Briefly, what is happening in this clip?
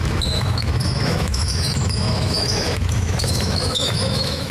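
A basketball bouncing on a wooden gym floor during play, with repeated sharp knocks and short high squeaks of sneakers on the court over a steady low hall rumble.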